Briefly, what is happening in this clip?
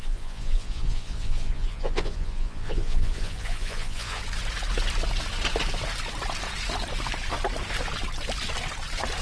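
Water running from a stone spring into metal bowls, pouring and splashing irregularly as food is rinsed by hand.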